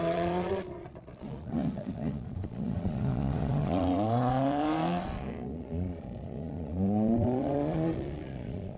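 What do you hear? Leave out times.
Engines of modified old Japanese kaido-racer cars revving, one car after another.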